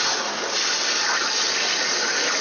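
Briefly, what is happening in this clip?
Running water from a tap, gushing hard.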